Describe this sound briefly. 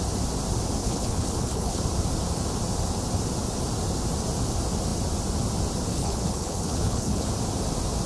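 Steady white noise, an even hiss that does not change in level or character, of the kind played to soothe a crying baby to sleep.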